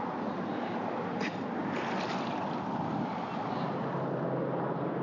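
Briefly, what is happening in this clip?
Five military helicopters flying overhead, a steady drone of rotors and engines.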